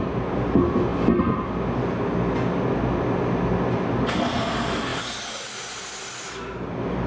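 Compressed gas blown through a hose into a split air conditioner's clogged condensate drain line to clear it. First a rushing noise with a low rumble, then about four seconds in it changes abruptly to a steady high hiss.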